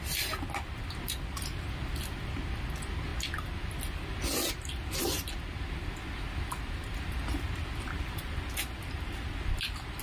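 Close-up eating sounds of rice and chicken curry eaten by hand: soft wet chewing and mouth smacks, with fingers squishing rice into gravy. Scattered short clicks throughout, with two louder wet sounds about four and a half seconds in.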